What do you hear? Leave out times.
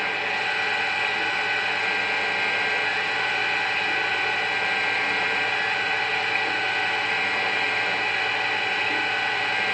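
Metal lathe turning a part under CNC control, with stepper motors driving the cross slide and carriage. It makes a steady whine with several high tones that holds even throughout.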